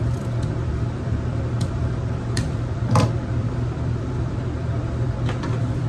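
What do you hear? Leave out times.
Industrial sewing machine.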